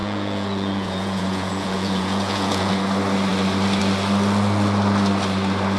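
Stiga Twinclip 950 cordless battery lawnmower mowing in side-discharge mode: a steady electric motor and blade hum over the hiss of grass being cut and thrown out the side.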